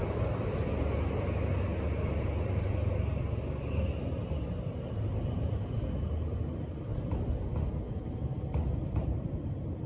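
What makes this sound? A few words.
diesel locomotive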